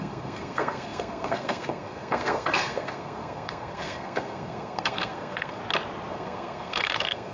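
A folded paper instruction sheet being handled and unfolded: irregular crisp crackles and rustles, with a longer crinkle about six and a half seconds in.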